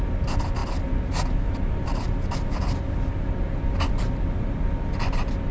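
Pencil writing on paper: a handful of short, irregular scratchy strokes over a faint steady hum.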